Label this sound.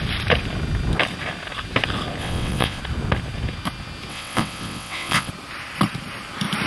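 knocks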